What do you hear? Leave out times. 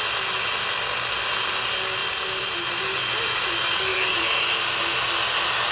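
CS-106 DSP portable radio on medium wave, giving steady hiss and static from a weak station, with a few faint tones in it. The sound cuts out briefly each time the tuning steps to the next channel.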